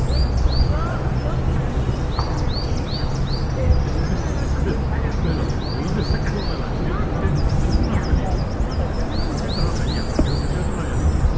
Soundscapes > Nature
20250312 Collserola Mallblava People Pleasant
People, Mallblava, Collserola, Pleasant